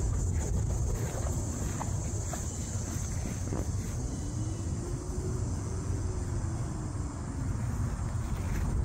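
Summer outdoor ambience: a steady high-pitched insect drone, with wind rumbling on the microphone and a few soft steps on grass.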